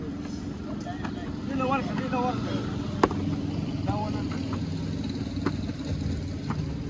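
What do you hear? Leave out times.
Steady low drone of an engine running at idle, with snatches of voices and a few sharp knocks over it.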